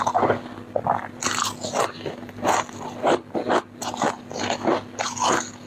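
Flaky freezer frost being bitten and chewed, a run of crisp, irregular crunches about one to two a second.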